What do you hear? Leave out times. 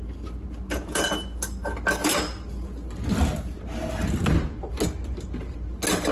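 Wooden kitchen drawers being pulled open and knocked shut while metal utensils and kitchenware clatter inside as someone rummages through them: a string of separate knocks and clinks, some with a brief metallic ring.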